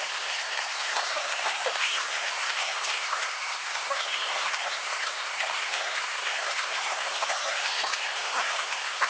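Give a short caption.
Steady babble of running water.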